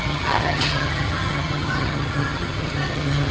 中山路614巷, Shengang Dist., Taichung City - In the alley
In the alley, in the market, Binaural recordings, Sony PCM D100+ Soundman OKM II